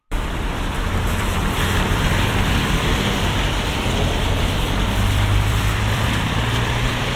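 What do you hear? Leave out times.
Emergency vehicle siren.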